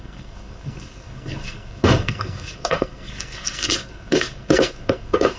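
A utensil knocking and scraping against a plastic bowl while scooping cream out of it onto a cake: a few sharp taps, the loudest about one and a half seconds in, then a quick cluster of taps near the end.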